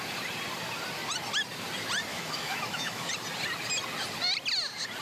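Indoor pool din: a steady wash of splashing water and crowd noise, with several short high-pitched squeals gliding up and down, the loudest about a second in and near the end.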